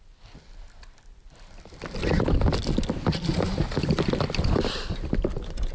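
A hooked spotted bass being reeled in to a kayak: a fishing reel is cranked hard close to the microphone, with dense clicking, knocking and rustling that starts about two seconds in.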